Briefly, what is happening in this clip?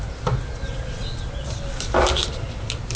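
Sharp metal clicks and clinks of a socket adapter and socket being handled and snapped onto a cordless impact driver's hex chuck.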